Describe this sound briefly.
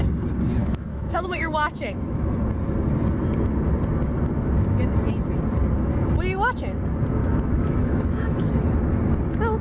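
Steady road and engine noise heard from inside a car cruising at highway speed.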